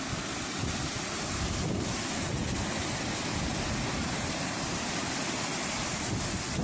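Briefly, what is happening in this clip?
Ocean surf on a sandy beach: a steady rush of waves breaking and foam washing up the sand. Wind gusts now and then on the microphone.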